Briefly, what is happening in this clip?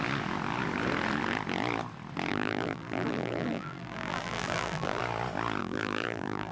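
Motocross motorcycle engines revving hard as the bikes race past, the pitch rising and falling with the throttle and gear changes.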